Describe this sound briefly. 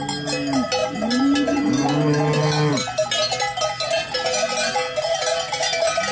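Many cowbells clanging irregularly as a herd of Brown Swiss cattle moves about, with repeated low rising-and-falling calls of cows lowing.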